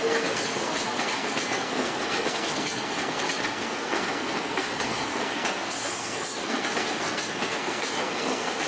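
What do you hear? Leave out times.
Stainless-steel passenger cars of VIA Rail's Canadian rolling past, a steady rumble with wheels clattering over the rails.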